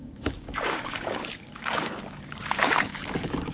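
A small hooked speckled trout splashing and thrashing at the water's surface as it is reeled toward the kayak, in several separate splashes.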